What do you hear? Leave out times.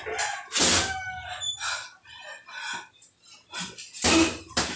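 Gloved punches landing on a heavy punching bag.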